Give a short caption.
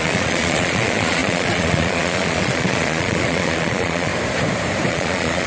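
Small waves washing steadily onto a sand and coral-rubble shore, with wind on the microphone.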